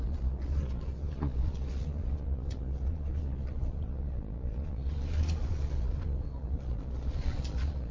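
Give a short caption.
Steady low road and engine rumble heard inside a moving car's cabin, with a few faint ticks and rattles.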